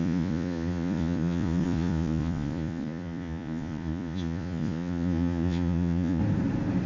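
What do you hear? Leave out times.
Car engine heard from inside the cabin, running steadily with its pitch rising and falling as the revs change while the car pulls away.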